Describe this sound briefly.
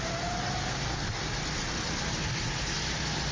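Go-kart heard from an onboard camera, running at speed with its engine note repeatedly rising and falling through the corners over a steady rush of noise.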